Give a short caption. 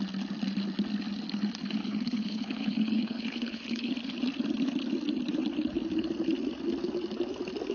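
Water from a hydraulic ram pump's delivery pipe pouring into a plastic 1-liter Nalgene bottle, the filling sound rising steadily in pitch as the bottle fills.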